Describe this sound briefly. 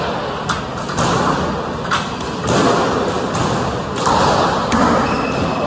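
Squash ball smacking off rackets and the court walls again and again at irregular intervals, each hit echoing in the enclosed court, with a few short squeaks from court shoes on the wooden floor.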